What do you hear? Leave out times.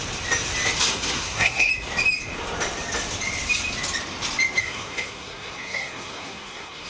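Freight train of Freightliner bogie hopper wagons rolling past, wheels clattering over rail joints.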